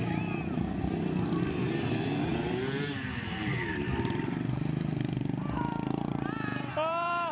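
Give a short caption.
Motorcycle engine revving up and down over and over as the bike is ridden around a course.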